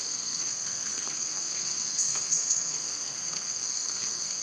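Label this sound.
insects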